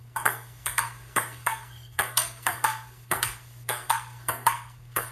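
Table tennis rally: a ping pong ball clicking off paddles and bouncing on the table, about three or four sharp hits a second, each with a brief ring. The rally starts just under half a second in.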